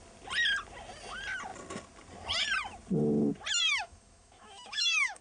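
Cat mewing from inside a cardboard box: about five short, high-pitched mews that rise and fall, with a shorter, deeper call about two and a half seconds in.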